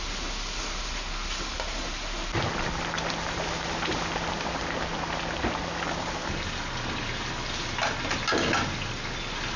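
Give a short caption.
Small metal pots of braised fish simmering and sizzling over gas burners, a steady hiss.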